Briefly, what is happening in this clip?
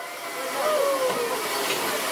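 4-8-2 steam locomotive hissing steam.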